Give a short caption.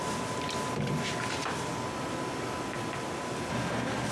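Steady mechanical hum with a faint, steady high tone, broken by a few light knocks and clicks from work in a food-stall kitchen.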